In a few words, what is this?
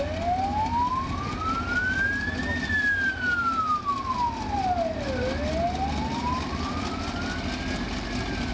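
siren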